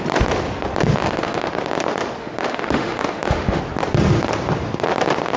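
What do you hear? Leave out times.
Fireworks display: a dense, unbroken string of bangs from bursting shells.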